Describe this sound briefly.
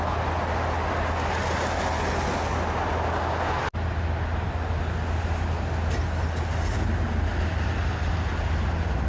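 Car driving.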